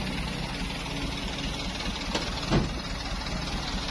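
A vehicle engine idling steadily, with a faint tick and then a louder sharp knock about two and a half seconds in.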